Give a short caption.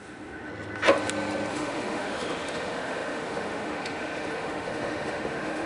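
Roller glue spreader starting up.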